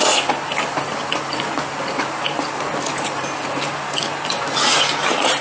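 Close, wet mouth sounds of a person chewing a mouthful of soft fried eggplant and rice: small smacks and clicks throughout, with two louder noisy bursts, one just after the start and one near the end, picked up by a clip-on microphone.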